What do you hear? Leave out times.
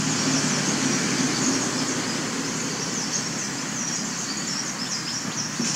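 Forest ambience: a dense, steady chatter of high-pitched chirps from birds or insects.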